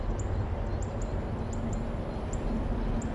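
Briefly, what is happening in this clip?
Steady low rumble of a motorbike engine running, mixed with wind noise.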